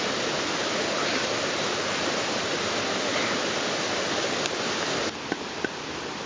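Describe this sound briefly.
Steady rushing of a waterfall and stream, an even hiss of moving water.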